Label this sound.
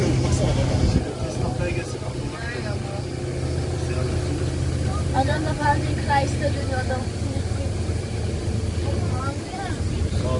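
motorboat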